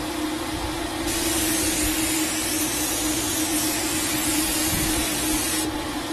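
HVLP paint sprayer spraying paint: a loud, even hiss of air and atomised paint starts about a second in and cuts off sharply about five and a half seconds in, over a steady low hum that runs throughout.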